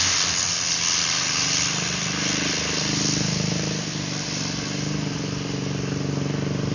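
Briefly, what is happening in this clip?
Twin turboprop engines of a Harbin Y-12 on landing approach, growing steadily louder as the aircraft nears.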